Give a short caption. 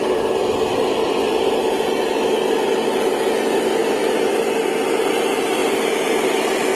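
Radio-controlled model trucks' small electric motors whirring steadily, with slowly shifting pitches higher up.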